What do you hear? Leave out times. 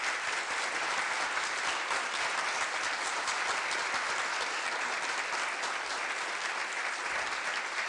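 Crowd applauding steadily.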